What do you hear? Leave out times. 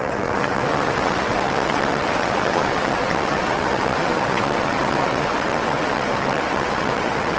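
Heavy downpour: a steady, loud hiss of rain falling.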